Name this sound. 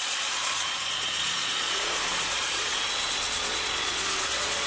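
cylinder hone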